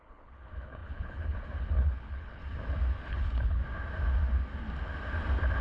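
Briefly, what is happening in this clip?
Whitewater rapid rushing and splashing around a kayak, with heavy low buffeting on the camera microphone.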